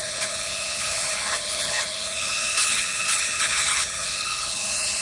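Dremel rotary tool with a sanding drum, its motor running at a steady whine while grinding down a dog's toenail. A couple of short taps against the nail near the start, then steadier grinding.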